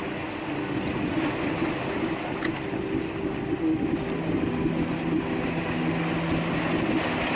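Small boat engine running steadily at low speed, a low, even hum.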